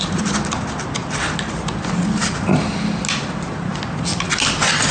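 Soft handling noise with a few small, sharp clicks, most in the second half, as an angle grinder's replacement switch and its wire terminals are handled and pressed into the grinder's rear housing.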